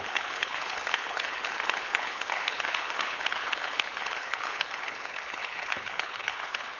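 Audience applauding: many hands clapping together, a dense steady patter that starts abruptly and begins to thin out near the end.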